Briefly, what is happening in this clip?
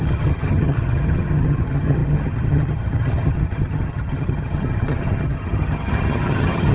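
Harley-Davidson Iron 883's air-cooled 883 cc V-twin running steadily at cruising speed, heard from the rider's own bike with wind noise on the microphone.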